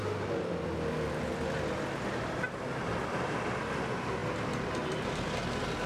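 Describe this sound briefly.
Street traffic: motor vehicles running.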